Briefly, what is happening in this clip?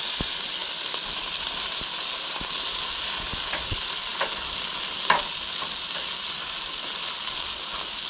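Scattered sharp clicks and knocks.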